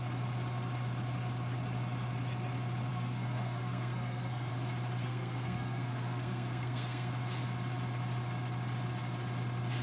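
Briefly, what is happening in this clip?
McNeilus rear-loader garbage truck running with a steady low hum.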